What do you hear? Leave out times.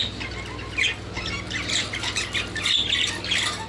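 Kakariki, a yellow red-fronted parakeet, giving many short, sharp squawks and chirps at irregular intervals.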